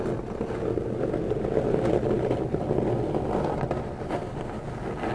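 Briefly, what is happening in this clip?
Long fingernails slowly scratching a brown corrugated cardboard packing box.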